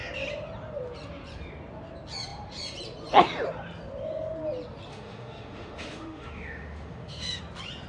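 Captive birds in aviaries calling: many short high chirps and tweets, with low cooing calls now and then. One brief, loud, sharp sound cuts through about three and a half seconds in.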